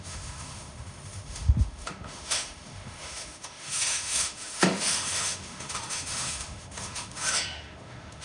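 Pizza peel scraping and clinking against the floor of a small wood-fired oven as the pizza is turned, in several short rasping strokes, with a low thump about two seconds in.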